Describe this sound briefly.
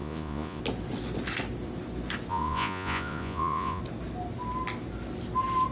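A person whistling a tune.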